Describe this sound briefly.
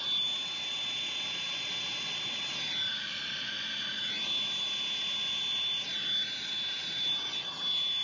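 Hose-fed hand torch burning steadily with a hissing rush of flame as it heats a copper line-set joint at the liquid-line filter drier for soldering, with a thin steady high whistle running through it.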